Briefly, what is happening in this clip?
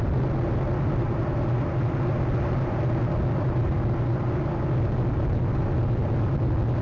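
Steady loud low rumble with a constant hum under it.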